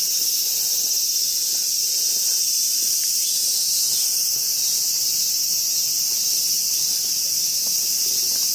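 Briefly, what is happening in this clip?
Loud, steady chorus of cicadas: a constant high-pitched drone that does not let up, with faint footsteps on the trail underneath.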